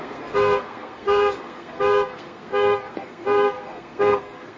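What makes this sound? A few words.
vehicle horn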